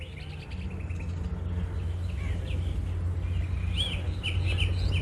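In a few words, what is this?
bird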